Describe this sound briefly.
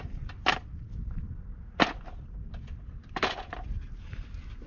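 Rocks dropped one by one into a metal bucket, about six sharp knocks at uneven intervals.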